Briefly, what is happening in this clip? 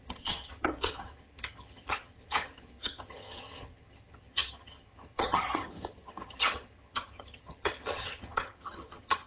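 Close-up eating sounds of pork leg being chewed: wet chewing and sharp, irregular mouth clicks throughout.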